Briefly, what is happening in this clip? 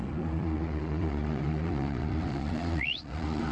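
Steady, loud low engine hum, as of a motor vehicle running.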